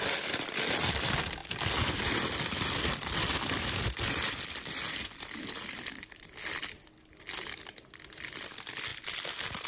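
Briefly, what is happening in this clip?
Thin plastic piping bag crinkling and rustling as it is handled, filled with custard cream and twisted shut.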